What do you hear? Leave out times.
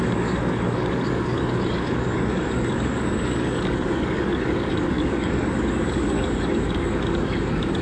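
Wetland ambience: a steady background rush with scattered short, high bird chirps and a few waterfowl calls, quacking and honking.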